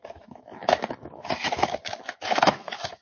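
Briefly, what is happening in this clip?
Plastic shrink-wrap crinkling and tearing as it is stripped from a trading-card box.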